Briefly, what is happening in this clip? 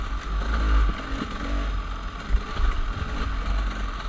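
Dirt bike engine running and revving along a rough trail.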